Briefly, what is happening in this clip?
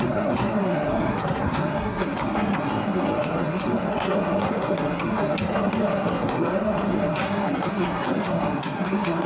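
Close-up mouth sounds of someone eating rice and fish curry by hand: irregular wet smacks and clicks of chewing and lips. A steady hum sits underneath.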